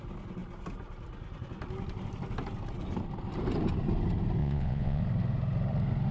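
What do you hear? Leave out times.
A golf cart running steadily as it drives along a grassy trail.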